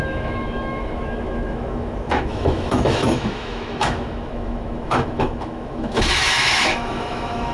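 Cab of a Bavarian Zugspitze Railway rack train standing at the station: a steady electrical hum, a string of sharp clicks and knocks from the controls, and a short loud hiss about six and a half seconds in.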